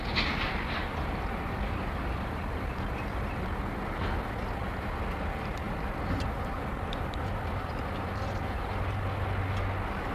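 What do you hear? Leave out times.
An S class diesel-electric locomotive, with an EMD 567 two-stroke V16, runs as it slowly hauls a train of grain hopper wagons, making a steady low rumble.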